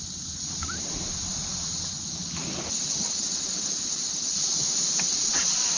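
Steady high-pitched chorus of insects in the marsh grass, a continuous even buzz that gets louder about three seconds in.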